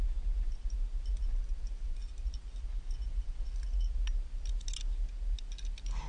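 Small clicks, scrapes and light clinks of a lead climber's hands and gear on the rock face, sharpest a little past four and a half seconds in, over a steady low rumble.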